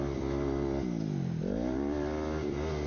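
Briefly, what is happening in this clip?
Dirt bike engine heard from on board, revving up and falling back again and again as the throttle is opened and chopped around the track, with several sharp drops in pitch.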